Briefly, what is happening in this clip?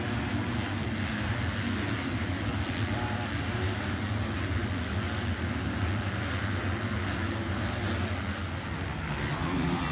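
Several motocross bikes racing around a dirt track, their engines revving up and down in one continuous mix.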